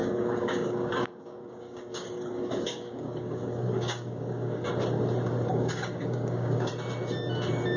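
Front-loading washing machine being switched on: a steady low hum sets in about three seconds in, with clicks and a knock from the buttons and handling, and a few short faint beeps near the end.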